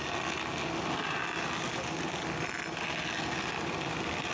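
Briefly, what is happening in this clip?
Rotor hydraulic auger-type stump grinder boring down into a tree stump, its screw bit crunching and tearing the wood into chips, over the steady running of the carrier machine's engine.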